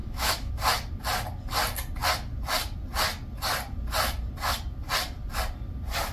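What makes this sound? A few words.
pet brush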